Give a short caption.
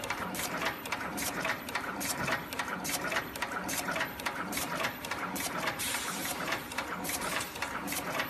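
Automatic wire cutting, stripping and two-end terminal crimping machine running.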